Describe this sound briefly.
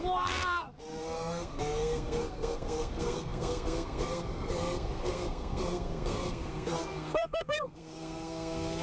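KTM 65 two-stroke dirt bike engine under hard acceleration, its pitch climbing through each gear and dropping at each shift.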